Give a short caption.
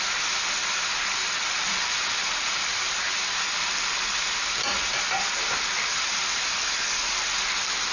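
Chicken pieces with onion, green pepper and tomato sizzling steadily in a pan.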